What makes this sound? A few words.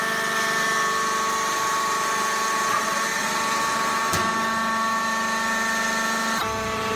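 hydraulic pump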